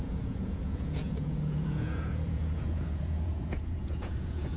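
Car driving, heard from inside the cabin: a steady low engine and road rumble, with a few sharp clicks a little before the end.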